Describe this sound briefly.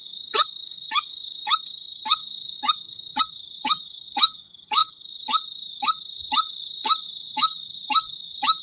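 White-breasted waterhen (ruak-ruak) calling.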